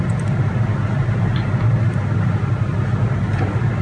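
Steady low rumble of a gas stove burner heating oil in a saucepan, with a few faint ticks.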